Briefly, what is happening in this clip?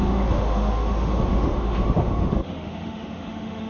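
Volvo A35 articulated dump truck's diesel engine running loud under the body as the truck drives, its pitch stepping up and down.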